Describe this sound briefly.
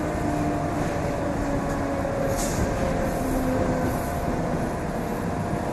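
EP2D electric train heard on board.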